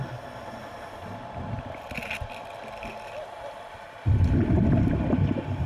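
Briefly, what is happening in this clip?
Scuba diver's exhaled air bubbling out of the regulator underwater.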